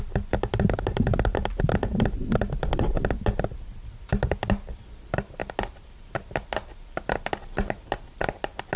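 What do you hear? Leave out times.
Fingernails tapping and scratching rapidly on a thin printed cardboard box held close to the microphone, with dull bumps from handling, in several busy stretches separated by short quieter pauses.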